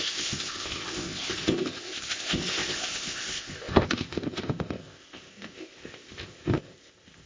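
Water splashing and rushing in a bass boat's livewell as a bass is put into it, a steady hiss that cuts off abruptly about three seconds in. A string of knocks and clunks from the livewell lid and from moving about the boat deck follows.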